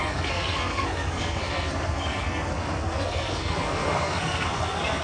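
Steady rushing of wind and sea water past a moving ship, with a constant low rumble underneath. A few faint, short high chirps come and go over it.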